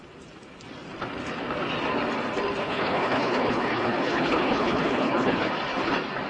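Tram running on its rails, a steady rumble with wheel noise that builds over the first two seconds and then holds loud, easing briefly about six seconds in.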